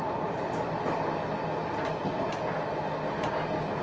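Passenger train running, heard from inside a sleeper compartment: a steady rumble of wheels on track with a faint constant hum and a few light clicks.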